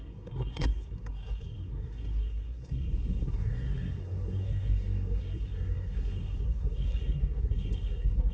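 Car engine and road noise heard from inside the cabin as the car pulls away and drives, louder from about three seconds in, with a thump near the end. A faint high beep repeats about twice a second throughout, which the driver calls somebody's alarm.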